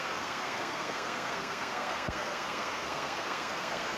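Stream rapids rushing over rocks, a steady rush of water. One brief low thump about two seconds in.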